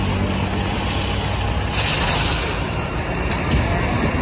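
Steady low rumble of an idling truck engine. About two seconds in comes a short hiss of released air, and near the end a single sharp click.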